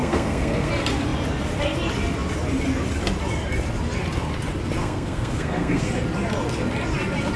Chigorodó, Chigorodó, Antioquia, Colombia - Se vino la lluvia
Getting caught by the rain while walking from the school to the hotel. The rain came in, remained and kept going.
Zoom H2n
Stereo Headset Primo 172